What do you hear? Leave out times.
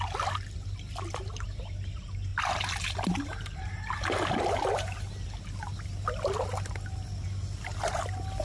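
Shallow floodwater splashing and dripping as a mesh fish trap is handled and lifted out of the water.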